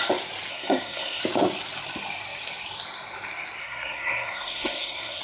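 Amaranth stems and onion sizzling as they fry in oil in an aluminium pot, stirred with a steel spoon that knocks and scrapes against the pot now and then.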